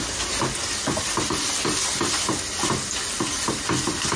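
Wooden spatula stirring and scraping thick fried-onion masala in a nonstick pot, with a soft stroke about two or three times a second over a steady low sizzle.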